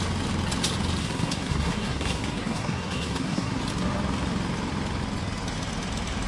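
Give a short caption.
Heavy truck engine running steadily.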